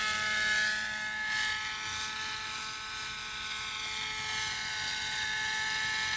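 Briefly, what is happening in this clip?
Radio-controlled coaxial helicopter in flight, its Webra 50 two-stroke glow engine running at a steady high pitch.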